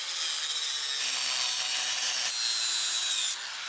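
Angle grinder cutting through the steel brake backing plate on a rear axle shaft: a steady, harsh grinding with a faint high whine. The sound changes abruptly about a second in and again past halfway, and the cutting stops shortly before the end.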